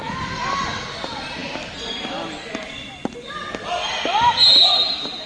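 Indoor gymnasium ambience of children's and adults' voices echoing in the hall, with a few sharp basketball bounces near the middle and a short, loud high-pitched tone about three-quarters of the way through.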